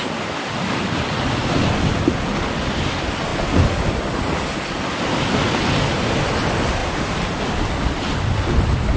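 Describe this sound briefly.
Sea waves washing against shore rocks, the wash swelling and easing, with wind buffeting the microphone.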